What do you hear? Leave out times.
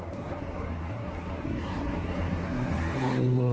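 MG TF sports car driving with the roof down: a steady engine drone and road noise.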